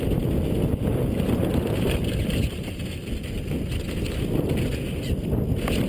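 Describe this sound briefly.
Specialized Demo 8 downhill mountain bike ripping down a dirt-and-gravel trail, heard through a handlebar-mounted GoPro: steady wind buffeting on the microphone mixed with tyre noise on loose gravel and the bike rattling over the bumps, with a few sharp clicks.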